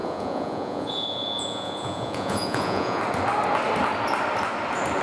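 Echoing sports-hall noise during a basketball game: a steady background murmur with short high sneaker squeaks on the hardwood court.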